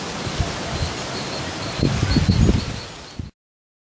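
Outdoor background rustle with faint bird chirps and a few low knocks a couple of seconds in; the sound cuts off abruptly near the end.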